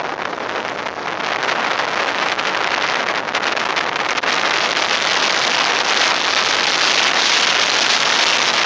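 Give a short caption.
Strong onshore wind driving sand across a beach.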